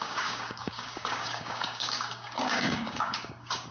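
A bare hand mixing plaster of Paris powder into water in a plastic bucket: irregular wet knocks, slaps and squelches, louder about two and a half seconds in, over a steady low hum.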